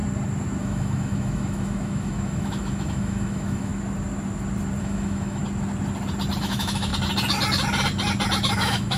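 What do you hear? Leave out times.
White-breasted waterhens calling.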